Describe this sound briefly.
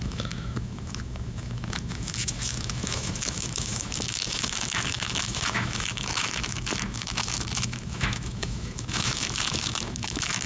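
Clear plastic shrink-wrap being torn and crinkled off a sealed VHS cassette box.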